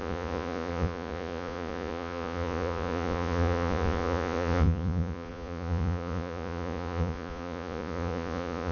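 A colony of package honey bees buzzing steadily over an open Langstroth hive, a dense continuous hum that dips briefly about halfway through.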